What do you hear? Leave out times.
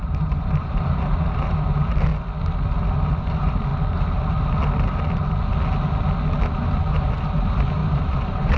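Wind buffeting the microphone of a camera on a road bike descending at speed, mixed with tyre and road noise: a steady, loud low rumble with a few sharp knocks.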